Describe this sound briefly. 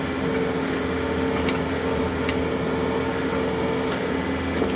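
John Deere compact utility tractor's diesel engine running steadily while its backhoe digs, with a steady whine under the engine note.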